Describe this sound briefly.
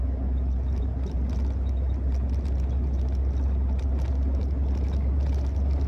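Open-top replica WW2 jeep driving along, its engine running steadily under a heavy, constant wind rumble on the windscreen-mounted microphone. Scattered rattles and clicks come from the loose-bodied vehicle.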